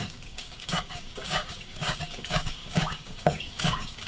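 Cleaver chopping pickled chilies on a wooden chopping block: quick, even chops about three a second, each a short knock of the blade on the board.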